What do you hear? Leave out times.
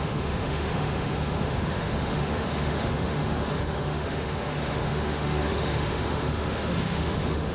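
Golf cart driving along a paved road: a steady drone from its motor with a few low, even tones, over road and wind noise.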